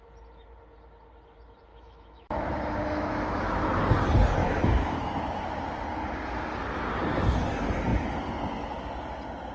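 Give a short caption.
Outdoor ambience in three abrupt sections: birds chirping over a soft background.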